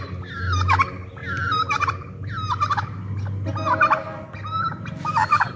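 Domestic turkey gobbling over and over, a string of short rattling calls that fall in pitch.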